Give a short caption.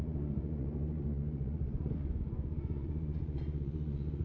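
Kawasaki Z900's inline-four engine with a loud exhaust, running at low speed.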